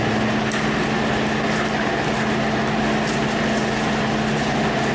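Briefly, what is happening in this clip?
A steady mechanical hum made of several held tones, like a running fan or similar appliance.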